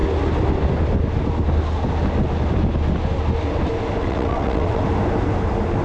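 Passenger train running steadily along the track, heard from inside an open-windowed carriage: an even rumble of the wheels on the rails with a low hum underneath.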